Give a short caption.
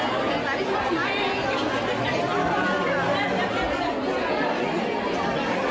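Crowd chatter: many people talking at once, a steady din of overlapping voices with no single speaker standing out.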